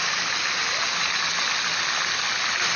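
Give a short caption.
Steady rushing outdoor ambience, an even hiss like running water or distant city traffic, with a few faint wavering whistled notes.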